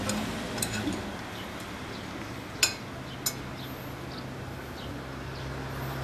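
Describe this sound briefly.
Street traffic.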